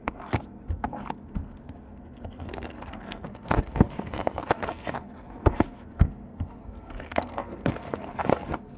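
A cardboard trading-card box being handled and opened by hand, making a run of irregular crackles, taps and rustles of packaging.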